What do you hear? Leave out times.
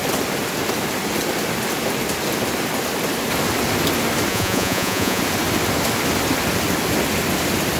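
Steady rain falling, an even hiss with scattered sharper drop hits.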